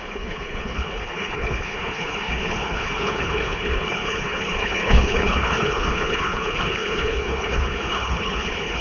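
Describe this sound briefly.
Rushing whitewater of river rapids heard from a kayak through a GoPro, with wind and water buffeting the microphone in low rumbles.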